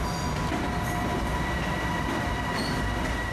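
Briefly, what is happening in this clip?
Bombardier M7 electric commuter train rolling past along the platform.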